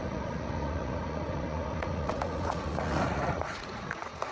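Low, steady rumble of a distant cane-train diesel locomotive approaching. About halfway through, a handful of sharp clicks and taps sound over it.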